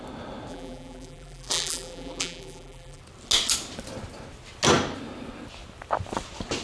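Sharp snaps of a hand wire crimper-stripper closing on thin electrical wire, about six in quick pairs over a few seconds, then a few fainter clicks as the wire is handled.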